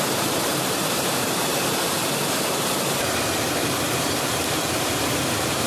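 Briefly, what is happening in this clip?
Steady rush of a stream running through a rocky gorge, an even unbroken noise.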